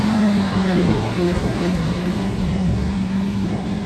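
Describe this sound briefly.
Heavy diesel engine running loud and steady, its pitch shifting slightly now and then.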